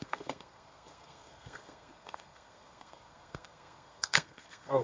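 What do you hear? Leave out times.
Hands handling a cardboard shipping box and pulling at its tear-strip tab: scattered soft rustles and taps.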